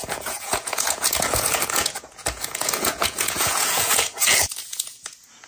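Foil-wrapped trading card packs and a cardboard display box being handled and pulled apart: dense crinkling and crackling rustles that stop about five seconds in.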